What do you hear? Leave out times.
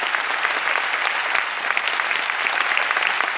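A large theatre audience applauding.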